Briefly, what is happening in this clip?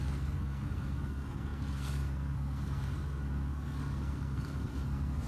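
Boat engine running steadily, a low even hum.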